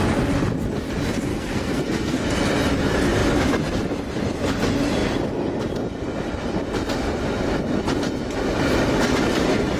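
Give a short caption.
Double-stack container well cars of a freight train rolling past, a steady rumble of steel wheels on rail with repeated clattering over the rail joints.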